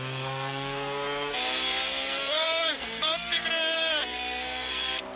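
Naturally aspirated racing car engines heard from onboard, running at high revs under acceleration with the pitch climbing slowly. The engine note changes abruptly twice as the sound switches from one car to another. A driver shouts over the engine about halfway through.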